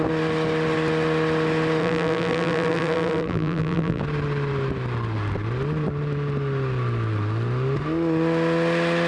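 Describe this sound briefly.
Fiat barchetta's 1.8-litre four-cylinder engine heard from the open cockpit under hard driving, with wind rushing past.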